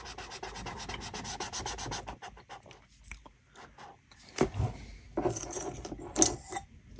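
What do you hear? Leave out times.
Felt-tip marker scrubbing back and forth on paper in quick, even strokes as a large area is coloured in.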